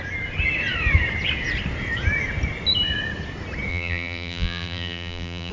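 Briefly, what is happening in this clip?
Several songbirds singing together.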